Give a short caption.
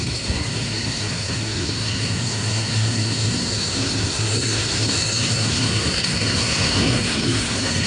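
A Z gauge model electric locomotive hauling hopper wagons.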